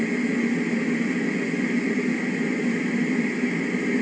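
White noise machine running with a steady hiss.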